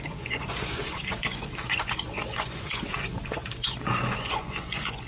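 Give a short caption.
A man chewing and biting into crisp-fried birria tacos close to the microphone.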